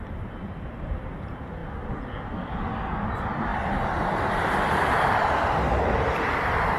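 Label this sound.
vehicle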